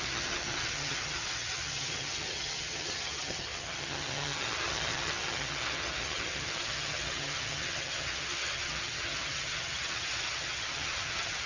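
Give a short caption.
Model trains running on the layout.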